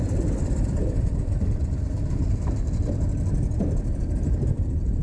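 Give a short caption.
Steady low rumble of wind buffeting an open microphone over moving water, with faint small ticks scattered through it.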